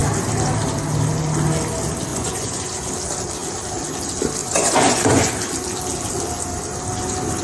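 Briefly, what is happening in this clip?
A steel spoon scraping through thick, wet curry gravy in a stainless steel pan, ladling it onto a plate with soft sloshing.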